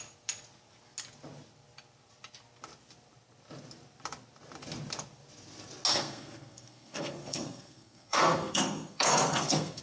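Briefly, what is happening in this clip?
Electric drill with a socket bit undoing 13 mm bolts on a washing machine's base, running in short bursts with scattered clicks and knocks of the tool between.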